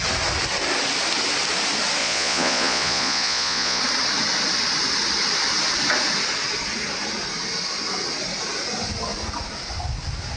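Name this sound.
wind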